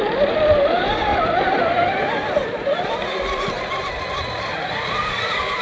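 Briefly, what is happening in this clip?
Whine of a 1/10-scale RC crawler's electric motor and gearbox, its pitch rising and falling as the throttle is worked.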